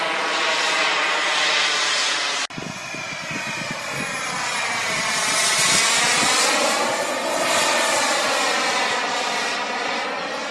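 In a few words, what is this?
model jet turbine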